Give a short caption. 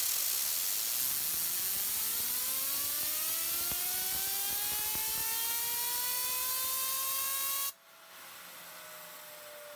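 Compressed air hissing from an air blow gun onto a clamped copper fidget spinner, which whines as it spins up, its pitch climbing steadily.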